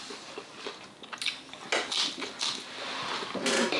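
Close-up chewing of lettuce-wrapped steak: soft crunching and wet mouth noises, with a few sharp clicks about two seconds in.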